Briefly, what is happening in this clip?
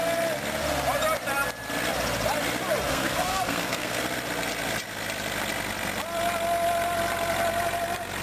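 Small homemade tractor's engine working under load, its pitch rising and falling as the tractor drags a load through mud, over a crowd's voices.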